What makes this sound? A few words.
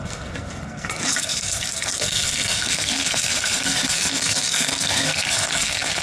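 frying food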